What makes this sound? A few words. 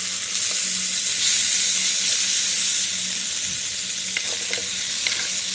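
frying food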